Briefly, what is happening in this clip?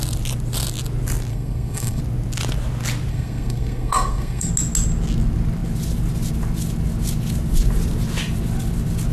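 Scattered small clicks and taps of a paintbrush and small glass jar being handled over a steady low hum.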